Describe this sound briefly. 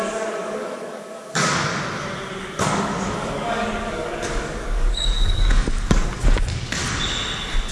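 Volleyball being played in a large, echoing gym hall: repeated sharp slaps of hands striking the ball and the ball hitting the floor, scattered through a rally.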